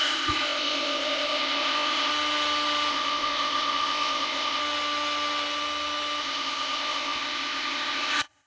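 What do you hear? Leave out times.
Cordless drill spinning a yellow polishing pad against the steel head of a sledgehammer: a steady motor whine with a rubbing hiss.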